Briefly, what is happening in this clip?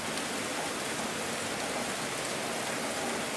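Steady heavy rain falling, an even dense hiss, with a few louder single drop impacts standing out.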